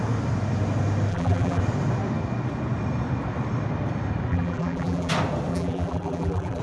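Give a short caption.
City street traffic noise: a steady low engine rumble of vehicles.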